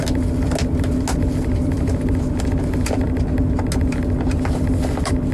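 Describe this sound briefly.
Steady low rumble of an idling truck engine, heard from inside the cab, with a constant low hum and scattered short clicks and taps over it.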